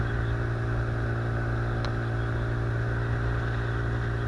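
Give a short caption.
Outboard motor of a small river boat running at a steady speed, its pitch holding even throughout.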